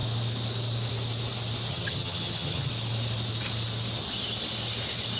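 Steady chorus of insects buzzing, with a low steady hum underneath that weakens about four seconds in.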